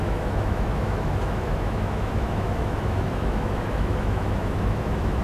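Steady low rumble of background ambience, strongest in the deep bass, with no horn sounding.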